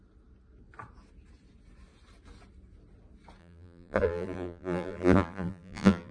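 Clear plastic food processor lid set down on its bowl and twisted into place: scraping plastic on plastic with a few sharp clicks. It starts about three and a half seconds in, and the last click near the end is the loudest.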